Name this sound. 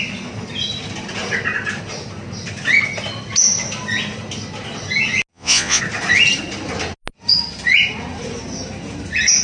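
lovebird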